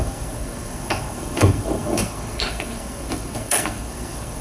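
About half a dozen faint, separate clicks and taps of a brass 338 Lapua case being handled at a single-stage reloading press and set into its shell holder, the sharpest click about three and a half seconds in.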